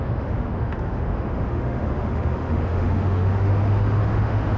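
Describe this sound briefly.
City traffic.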